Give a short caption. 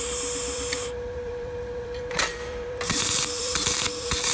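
Electric arc welding on steel channel: a few short arc strikes.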